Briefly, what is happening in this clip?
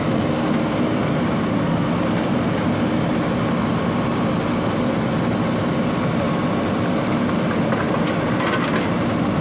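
JCB 3DX backhoe loader's diesel engine running steadily under hydraulic load as the backhoe digs and loads stone.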